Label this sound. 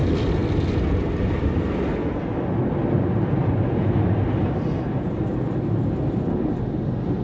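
car wash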